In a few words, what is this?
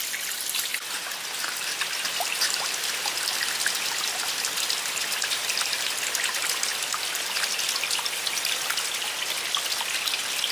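trickling water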